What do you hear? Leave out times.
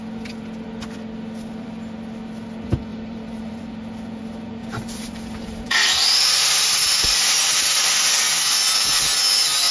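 A steady low hum.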